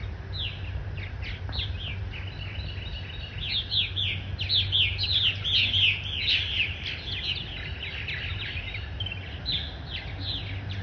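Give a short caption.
Purple martins calling at their nest housing: quick runs of chirps.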